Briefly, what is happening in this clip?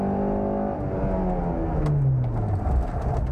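Opel Corsa A GSI rally car's four-cylinder engine at full throttle, heard from inside the cabin.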